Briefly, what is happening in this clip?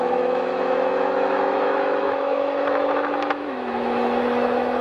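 Cars accelerating hard along a road, the engine note climbing and stepping down at each upshift.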